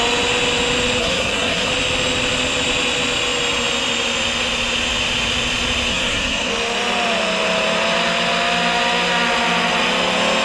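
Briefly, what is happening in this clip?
MJX Bugs 3 quadcopter's four brushless motors and propellers, running on a 2S battery and heard from the camera mounted under the drone, making a steady buzzing whine.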